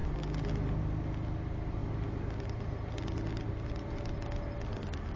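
Bus engine and road noise heard from inside the cabin of a moving bus: a steady low drone, with a faint whine in the middle.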